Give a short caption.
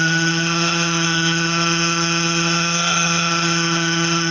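Miller 2500 electric grain mill running and grinding rye into wholemeal flour: a steady motor whine over a hiss.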